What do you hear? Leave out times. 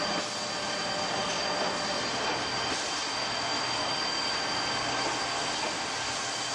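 NTC ZV5000 vertical machining center running a cutting cycle, its spindle working over the part with coolant spraying.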